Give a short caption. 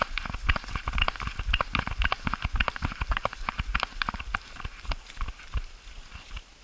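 Quick, irregular thumps and clicks of a Labrador retriever running on a leaf-covered forest trail with a GoPro harnessed to it: paw falls and the camera mount knocking.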